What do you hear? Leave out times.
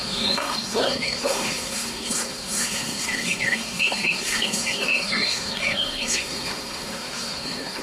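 Birds chirping over a steady high-pitched insect drone and a low steady hum, with scattered clicks and knocks.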